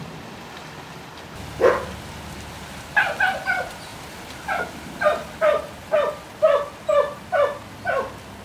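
An animal's short, pitched calls: one at about one and a half seconds in, three in quick succession a little later, then about eight more at roughly two a second, each dropping slightly in pitch, over a faint steady hiss.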